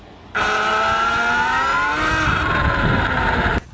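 Sur Ron electric dirt bike's motor and ASI controller whining, the pitch climbing as the bike speeds up and then easing back down, over a low rumble. It cuts in about half a second in and stops abruptly just before the end.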